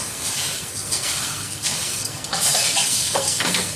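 Metal ladle stirring and tossing puffed rice in a steel kadai: a dry rustle of the grains with short scrapes of the ladle against the pan, several in quick succession in the second half.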